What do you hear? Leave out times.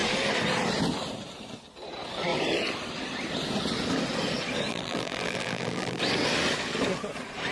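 Traxxas X-Maxx electric RC monster trucks running in sand, their brushless motors whining and gliding up and down in pitch as they accelerate and back off, over a noisy rush.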